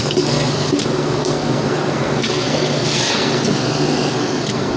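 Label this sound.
pad printing machine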